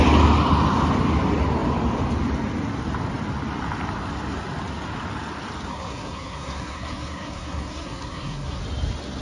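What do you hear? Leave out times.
A vehicle driving past on the street.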